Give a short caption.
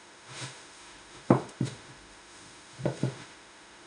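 Irregular small clicks, knocks and rustles of hands handling a raft of thin sticks lashed with yarn on a wooden tabletop, including sharp snips of scissors cutting the yarn.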